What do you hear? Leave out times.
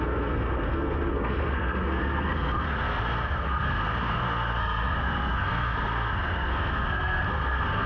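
Dirt late model race car engines running on a dirt track: a loud, steady drone with a faint whine that wavers up and down in pitch.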